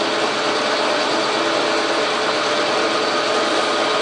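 Logan metal lathe running steadily with a hum from its drive and gears and a few held tones, turning down a 2-inch aluminium rod.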